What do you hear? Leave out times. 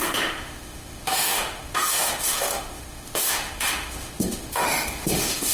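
Steel brick trowel scraping and clinking against bricks and wet mortar in short bursts of quick strokes, as bricks are set and tapped into a mortar bed for the first course.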